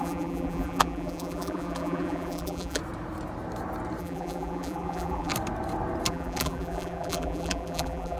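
Screwdriver working on small screws and parts inside an opened steering column: irregular light metallic clicks and ticks, a couple of them sharper, over a steady faint background hum.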